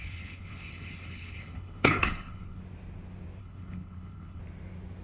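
Two quick hard clinks about halfway through, a small foundation bottle set down on a hard surface, over a faint steady electrical hum.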